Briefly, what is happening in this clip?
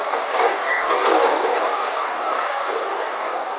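Loaded tipper truck crawling over uneven sand, its engine running under the clanking and squeaking of the steel body and chassis.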